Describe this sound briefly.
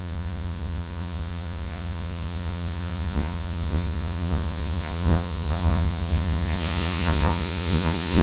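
BR Standard Class 4 2-6-4T steam tank locomotive 80078 coming through with its train.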